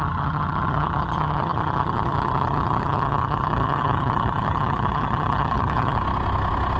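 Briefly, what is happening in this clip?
1994 Dodge Ram 2500's 5.9 Cummins inline-six turbo-diesel idling steadily, its rapid combustion pulses unbroken. The idle is set too low, having vibrated out of adjustment.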